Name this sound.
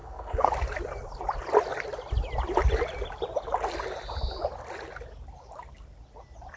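bird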